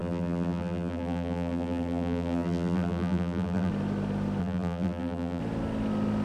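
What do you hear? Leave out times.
A vehicle engine running steadily with a rapid clatter.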